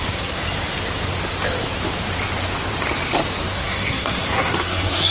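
Steady outdoor background with a low hum and a few faint, short, high bird calls and clicks in the second half.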